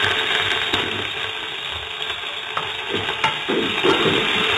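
Hot ghee sizzling and spluttering in a kadai with mustard, cumin and fenugreek seeds and freshly added curry leaves, a steady hiss that eases a little partway through. From about three seconds in, a wooden spatula scrapes and stirs around the pan.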